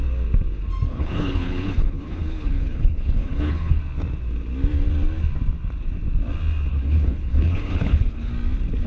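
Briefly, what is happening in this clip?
Dirt bike engine revving up and falling back over and over as it is ridden through a tight trail, the pitch climbing sharply several times. Knocks and rattles from the bike over rough ground, with a heavy low rumble on the microphone.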